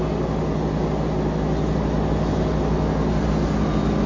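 A steady low mechanical hum with a hiss over it.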